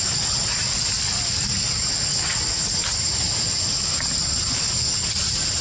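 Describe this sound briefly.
Steady high-pitched chorus of insects, an even buzz that never lets up.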